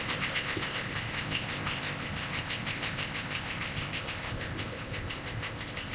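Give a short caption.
Small electric motor and plastic gears of a LEGO Technic model whirring steadily, with a fast, even rattle of gear teeth.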